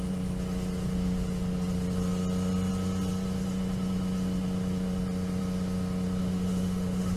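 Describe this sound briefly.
Motorcycle engine running at a steady engine speed, its pitch held level throughout, over road and wind noise.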